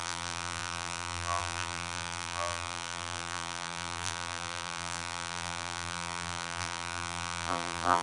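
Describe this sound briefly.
Gram-flour-coated masala peanuts deep-frying in hot oil.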